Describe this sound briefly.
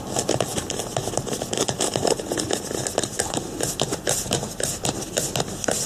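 Small plastic and metal clicks and scrapes as a wheel is fitted to an RC buggy's hub and its wheel nut is tightened with a nut driver.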